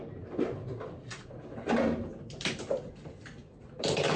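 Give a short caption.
Irregular knocks, clatters and scrapes of household things being handled, like cupboard doors and objects being moved and set down.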